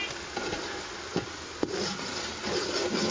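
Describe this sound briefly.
Onion-and-tomato masala sizzling in oil in a large metal cooking pot.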